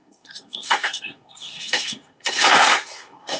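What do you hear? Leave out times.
Wooden boat shuttle passed through the warp of a shaft loom and the loom's beater pulled to beat the weft in: a run of light wooden clicks and knocks with brief swishes of thread.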